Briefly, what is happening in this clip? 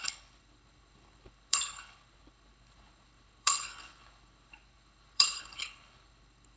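Metal spoon clinking against a small porcelain bowl while sauce is spooned out of it: about seven separate clinks at uneven intervals, each ringing briefly.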